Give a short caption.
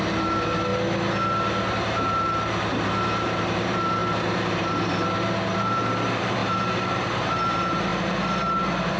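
A John Deere 850 crawler dozer's diesel engine running while its backup alarm beeps in an even, steady rhythm as the machine moves in reverse.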